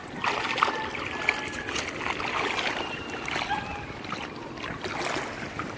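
Shallow seawater splashing and lapping as two large dogs wade and shift about, with a few faint, short high tones in the background.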